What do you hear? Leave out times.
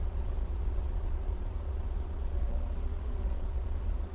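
Diesel engine of a converted Rottne H20 forestry machine running at a steady speed, with a steady whine over a deep hum.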